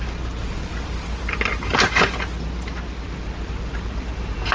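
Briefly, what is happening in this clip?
Chicken pieces being picked out of a plastic pouch with a utensil and set onto lettuce in a ceramic dish.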